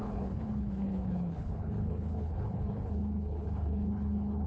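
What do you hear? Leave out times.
C5 Corvette race car's V8 engine at racing speed, heard from inside the cockpit.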